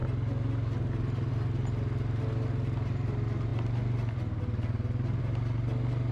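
ATV engine running steadily under way, a loud, even low drone that hardly changes.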